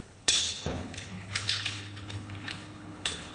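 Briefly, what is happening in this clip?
Socket wrench working on the bolts of a Polaris Sportsman 500 engine during reassembly: irregular ratchet clicks and metal tool clanks, with a few sharper knocks.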